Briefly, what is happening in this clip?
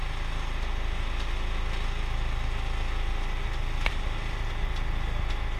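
A boat's motor running steadily as a low rumble, with scattered knocks and clicks on board.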